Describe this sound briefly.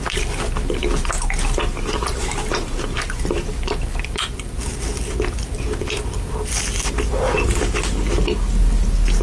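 Close-miked chewing and crunching of a Good Humor chocolate eclair ice cream bar with a crumbly coating, a steady run of irregular crackles and crunches.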